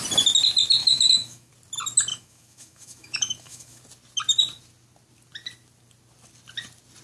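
Capuchin monkey giving high-pitched squeaky whistling calls: a run of rising calls lasting about a second and a half, then five short chirps about a second apart, growing fainter, the kind of whining the owner takes for hurt feelings.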